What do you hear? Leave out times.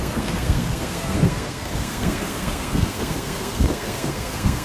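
Strong wind buffeting the microphone with an uneven low rumble, over the rush of sea and water along the hull of a sailing yacht running fast in about 20 knots of wind.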